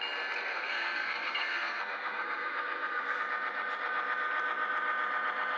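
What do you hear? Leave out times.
Tsunami2 sound decoder in an HO-scale Illinois Central Green Diamond streamliner model, playing diesel engine sound through the model's small speaker as the train runs.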